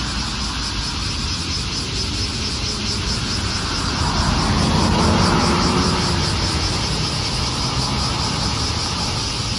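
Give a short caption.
Street traffic.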